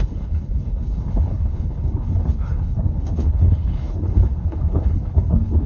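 Honda car driving off in Drive: a steady low engine and road rumble, with scattered small clicks and rattles over it.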